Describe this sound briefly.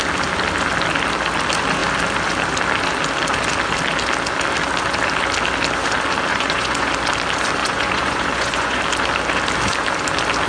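Chicken adobo simmering in a stainless steel pot: the sauce bubbles with a steady hiss and many small pops.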